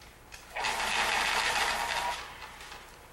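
A short burst of scratchy, whirring noise starting just over half a second in, lasting about a second and a half, then fading away.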